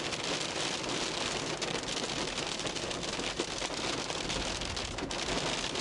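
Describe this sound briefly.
Hail and rain pelting the roof and windshield of a moving car, heard from inside the cabin: a dense, steady patter of countless small hits.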